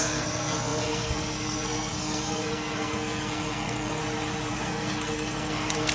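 Steady whirring hum of a kitchen fan motor, even throughout, with a couple of faint clicks.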